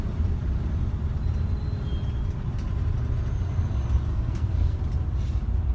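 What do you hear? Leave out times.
Steady low rumble of a moving bus heard from inside: engine and road noise, with a few short clicks and rattles.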